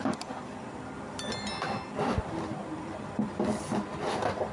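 Cardboard boxes being handled and stacked, with light knocks, clicks and rubbing. There is a short high beeping about one and a half seconds in.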